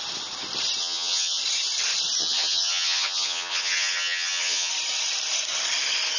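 Electric 1/8-scale RC buggy (Serpent 811 Be) running over grass and dirt, with a couple of sharp knocks about three and a half seconds in as it passes close, and a steady motor whine near the end.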